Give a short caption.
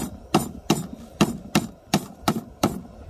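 A large kitchen knife chopping through a stalk onto a wooden cutting board.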